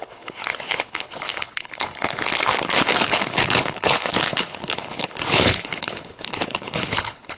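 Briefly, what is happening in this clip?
A small cardboard toy-car box being handled and opened.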